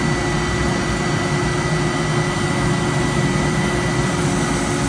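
Industrial machinery running steadily: an even rushing noise with a constant high whine and a lower steady hum.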